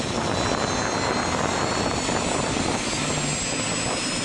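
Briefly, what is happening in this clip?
Bell 206 helicopter's Allison 250 turbine engine spooling up on the ground, its whine rising steadily in pitch as the rotor begins to turn.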